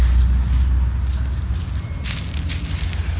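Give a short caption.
Crackly rustling and brushing of a cat's fur rubbing against the phone's microphone.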